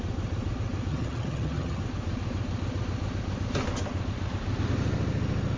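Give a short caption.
Kawasaki VN2000's big V-twin engine running steadily under way, with road and wind noise.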